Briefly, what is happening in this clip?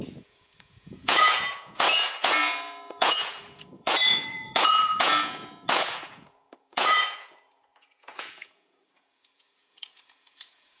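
Semi-automatic pistol firing light handloads in three strings of quick shots, each shot trailed by the clanging ring of a struck steel plate target.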